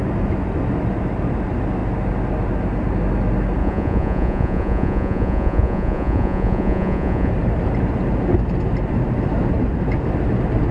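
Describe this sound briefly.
A lorry's diesel engine and tyres running steadily at low speed, a constant low rumble heard from inside the cab.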